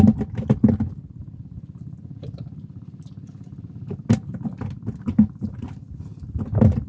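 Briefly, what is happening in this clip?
Scattered handling knocks and clicks as fishing line is tied onto a rig by hand, over a low steady hum.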